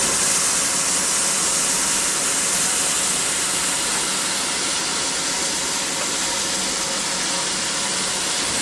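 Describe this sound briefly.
Steady, unbroken hiss of steam escaping from the standing SNCF 241P steam locomotive 241P17.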